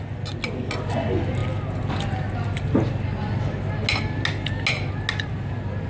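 Metal spoon and fork clinking against a plate while eating: several sharp clinks, most of them bunched in the last two seconds.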